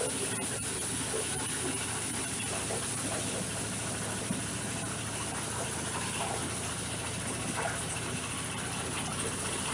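Engine-driven corn sheller for husked ears running steadily under load: a dense, even mechanical hum and churn with small irregular ticks as whole ears are fed through and threshed.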